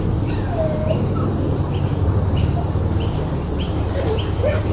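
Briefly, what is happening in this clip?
Birds calling.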